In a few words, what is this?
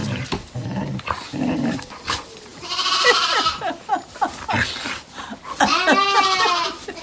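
lamb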